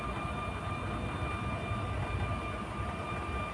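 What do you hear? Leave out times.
Inside a moving electric suburban train: the steady running rumble of the wheels on the track, with a constant high whine and a few brief knocks.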